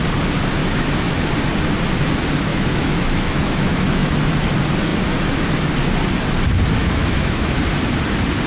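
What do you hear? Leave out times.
Steady rushing water noise.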